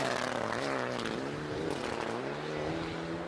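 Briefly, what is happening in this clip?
Mitsubishi Lancer Evolution rally car's turbocharged four-cylinder engine revving hard as it approaches and passes through a snowy bend, the engine note rising and falling with throttle and gear changes.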